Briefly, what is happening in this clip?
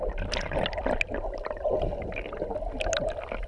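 Water gurgling and bubbles popping around a camera held underwater by a diving swimmer, heard muffled through the water, with a dense crackle of small bubble pops throughout.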